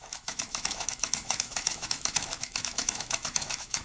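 Cucumber slid rapidly back and forth across the Titan Peeler's dual blade, locked on its mini mandolin slicing board, making a fast run of sharp slicing clicks, several a second, as thin slices come off.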